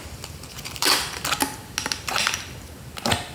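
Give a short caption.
Small plastic cosmetic containers handled in the fingers: scattered sharp plastic clicks and short scrapes.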